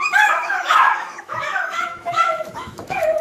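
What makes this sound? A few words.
puppy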